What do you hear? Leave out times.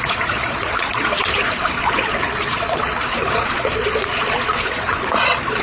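Garlic being crushed and chopped with a cleaver on a chopping board.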